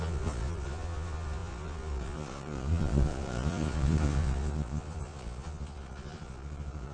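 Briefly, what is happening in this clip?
Honda GTR150 motorcycle's single-cylinder engine running at low road speed, its rapid low pulsing steady throughout.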